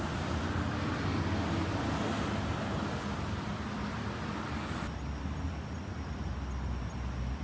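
Steady low rumble of road vehicles and traffic, with an even background hiss. The background changes about five seconds in, and the low rumble drops away near the end.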